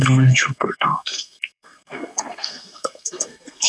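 A brief murmur from a voice lasting about a second at the start, then a few faint, scattered clicks.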